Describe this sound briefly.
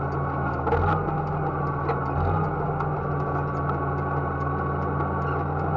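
Farmall H tractor's four-cylinder gasoline engine running steadily while pulling a planter across a field.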